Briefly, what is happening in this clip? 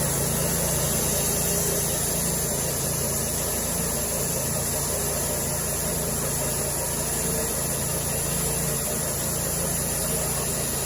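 Cook's Saw MP-32 thin-kerf bandsaw mill running steadily under load, its engine and band blade sawing lengthwise through a large log.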